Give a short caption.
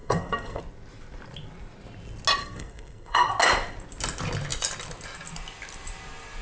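Metal kitchen vessels and utensils clinking and knocking as trimmed button mushrooms are washed in a bowl of water.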